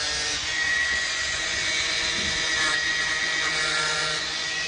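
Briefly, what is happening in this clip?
Angle grinder running at speed while its thin disc sharpens the cutters of a Stihl chainsaw chain one tooth after another.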